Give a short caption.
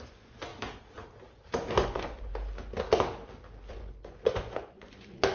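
Hands handling balloons and a strip of cut latex balloon: rubbing and rustling with scattered sharp clicks and knocks.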